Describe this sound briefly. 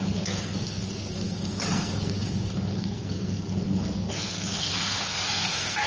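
Pork pieces sizzling as they fry in oil in an aluminium kadai, with a metal ladle scraping and knocking against the pan now and then. A steady low hum runs underneath.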